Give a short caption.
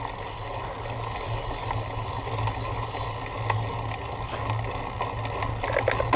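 Cyclocross bicycle being ridden over rough ground.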